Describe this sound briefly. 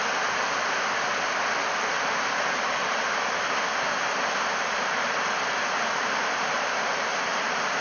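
Steady rushing noise on an Airbus A320 flight deck in flight: airflow around the nose and windscreen together with the air-conditioning, unchanging throughout.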